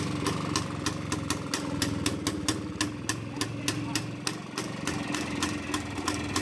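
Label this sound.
motorcycle engine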